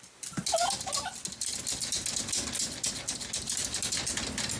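A small dog's claws clicking and scratching quickly and irregularly on a hardwood floor and against a mirror as it paws at it, with a brief higher-pitched sound about a second in.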